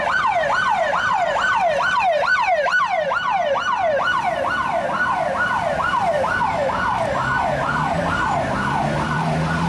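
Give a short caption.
UK emergency vehicle sirens.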